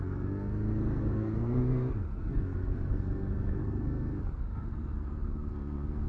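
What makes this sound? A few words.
motorcycle engine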